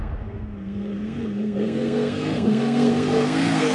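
An engine revving, its pitch climbing slowly and unevenly and growing louder toward the end.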